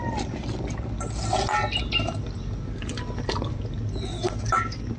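Cut pumpkin stems dropped by hand from a steel bowl into a wok of hot water: small splashes and drips, with a few light metal clinks, the loudest about one and a half seconds in.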